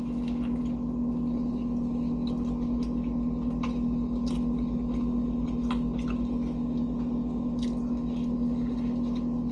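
Close-miked biting and chewing of a McDonald's Carolina BBQ Quarter Pounder: soft, wet mouth clicks scattered through, over a steady low background hum.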